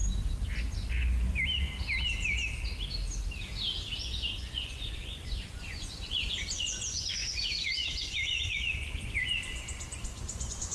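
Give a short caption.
Several birds singing.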